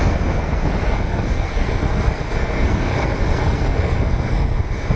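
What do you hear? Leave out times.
Ballast regulator at work on the track: its engine running under load while its ploughs and sweeper shape and sweep the crushed-stone ballast, a loud, steady grinding rush.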